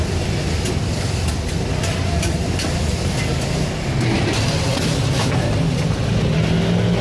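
Steady low rumble of street-stall background noise around a hot griddle, with a few light clicks and one sharp clack of a utensil about four and a half seconds in.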